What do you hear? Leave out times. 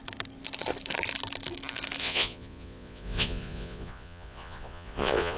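Objects cracking and crunching as they are crushed under a slowly rolling car tyre on asphalt.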